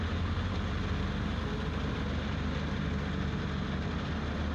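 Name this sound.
wheel loader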